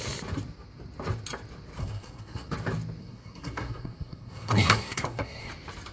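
Light clicks, rubbing and scraping of a hand working the water supply line's fitting at the dishwasher's inlet valve, loosening the nut to disconnect the line. A louder brief knock comes about four and a half seconds in, and another near the end.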